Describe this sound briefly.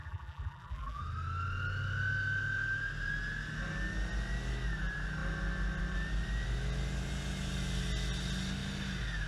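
Turbocharged V8 ski boat engine, set to 10 psi boost.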